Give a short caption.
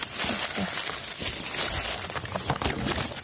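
Dry dead leaves and twigs on the forest floor rustling and crackling, close up, as a hand searches through the leaf litter and picks a mushroom.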